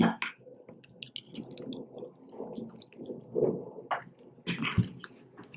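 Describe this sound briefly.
Metal spoon stirring a thick, creamy mixture with granola in a glass bowl: wet squelching with irregular small clicks and scrapes of the spoon against the glass.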